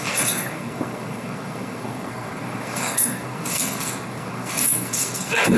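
Two Maltese dogs playing on a hardwood floor: faint scattered scuffles and light jingling, a few short bursts from about two and a half seconds in, with a near-silent stretch before them.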